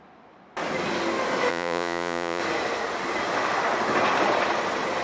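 Electric train running close by, cutting in abruptly less than a second in after faint quiet: a steady rushing rail noise with several held whining tones over it.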